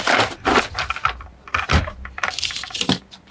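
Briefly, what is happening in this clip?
Hands unboxing a plastic toy container truck: cardboard packaging handled, torn and crinkled, with many sharp clicks and knocks of hard plastic parts in quick, irregular runs.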